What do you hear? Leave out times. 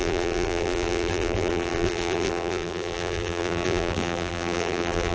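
A parked vehicle's engine idling with a steady drone.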